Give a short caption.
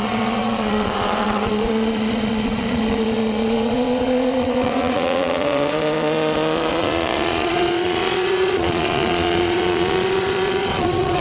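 Race sport bike's engine at high revs heard from onboard, its pitch slowly rising and falling through the corners, with wind rushing over the fairing.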